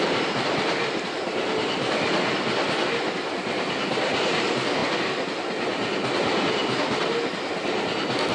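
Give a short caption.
Seibu Railway electric train running through the station, a steady rumble of wheels on rails with some clacking over rail joints.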